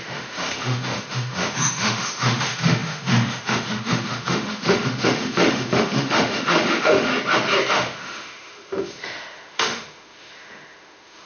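Bread knife sawing through a crusty spelt sourdough loaf in many quick back-and-forth strokes, stopping about seven and a half seconds in. A single sharp knock follows near the end.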